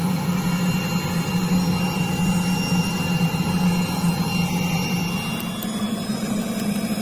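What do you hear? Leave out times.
Rotary melting furnace and its air blower running with a steady loud rushing noise and a low hum.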